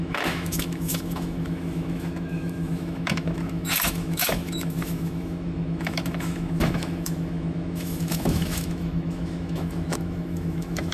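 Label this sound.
hand tools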